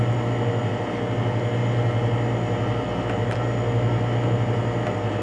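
A steady low machine hum, even throughout, with a couple of faint light clicks about three seconds in.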